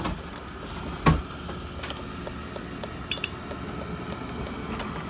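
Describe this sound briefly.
Black & Decker Spacemaker drip coffee maker brewing: faint liquid gurgling and hiss of water heating and running through into the carafe.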